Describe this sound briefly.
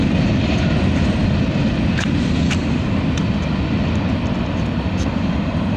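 Low, steady rumble of a train's diesel locomotive engine, slowly fading.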